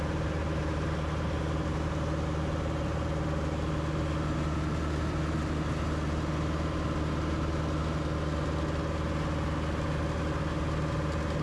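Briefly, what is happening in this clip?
Light airplane's engine and propeller droning steadily in cruise flight, heard from inside the cabin.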